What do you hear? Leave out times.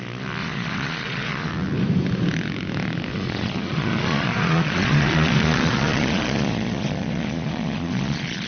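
Racing quads on a dirt motocross track, their engines revving hard and easing off as several ride past one after another, so the engine pitch keeps rising and falling and the sound swells and fades with each pass.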